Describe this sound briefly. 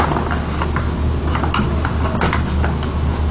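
Origami paper, green with a silver foil back, crinkling and crackling in irregular crisp clicks as it is handled, unfolded and creased by hand, over a steady low hum.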